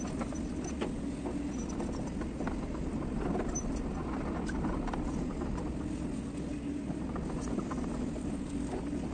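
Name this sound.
excavator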